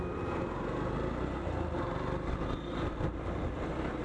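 Yamaha FZ 150 motorcycle's single-cylinder engine running steadily while it is ridden along a road, heard from the rider's position.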